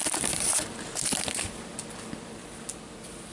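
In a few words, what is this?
card pack wrapper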